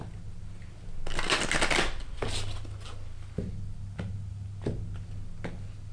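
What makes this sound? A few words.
playing cards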